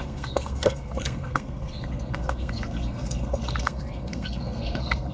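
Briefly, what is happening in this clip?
House crows feeding at a plastic basin: a scatter of sharp clicks and taps from beaks pecking at the food and the basin.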